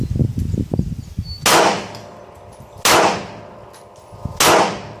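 Three handgun shots fired at a steady pace, about a second and a half apart, each a sharp crack that trails off quickly.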